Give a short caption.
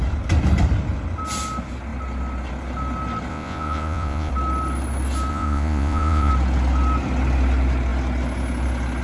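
Mack LR front-load garbage truck with an Amrep body working a dumpster.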